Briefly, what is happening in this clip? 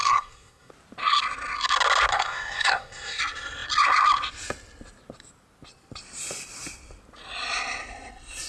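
Felt-tip marker drawing on paper: scratchy strokes of the tip across the sheet in irregular bursts, with short pauses between lines.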